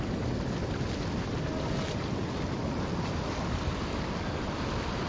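Sea surf washing up the shallows in a steady rush, with wind buffeting the microphone.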